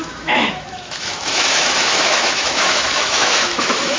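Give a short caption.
A man laughing in a helium-raised voice.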